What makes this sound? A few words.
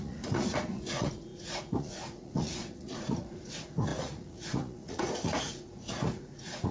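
spatula stirring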